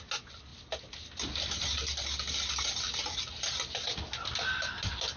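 Wire whisk beating lemon poppy seed muffin batter in a stainless steel mixing bowl: quick rhythmic clinks and scraping of wire on metal, about five strokes a second, with a short lull about half a second in.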